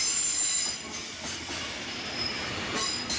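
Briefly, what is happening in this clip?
Container wagons of a long JR freight train passing at close range, wheels clattering over the rail joints. Several brief high-pitched wheel squeals come through now and then.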